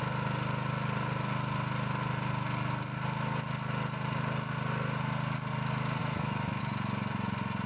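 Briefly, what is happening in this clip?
Small Honda petrol engine of a rail drilling machine running steadily, driving the drill as it bores through the steel rail.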